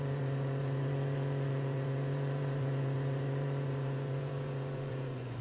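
A steady low hum with a few higher overtones that fade out near the end.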